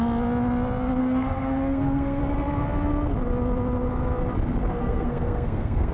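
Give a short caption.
Honda CBR1000RR-R Fireblade SP's inline-four, fitted with an SC Project exhaust and cat delete, heard from onboard under way. The engine note climbs with the throttle and drops back at each gear change, several times, over a steady rush of wind.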